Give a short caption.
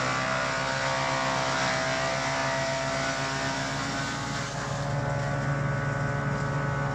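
Tracked wood chipper running, its engine and cutting drum shredding leafy branches.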